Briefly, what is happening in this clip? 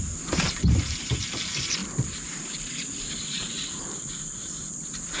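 Steady, high-pitched chorus of insects (crickets).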